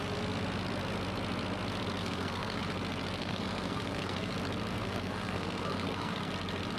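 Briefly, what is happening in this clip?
Tractor engine running under load, driving a PTO-powered Mech Maxx TSG61 stump grinder as its cutter wheel grinds into a stump: a steady, dense mechanical din. Its pitch sags slightly a couple of times as the wheel bites in.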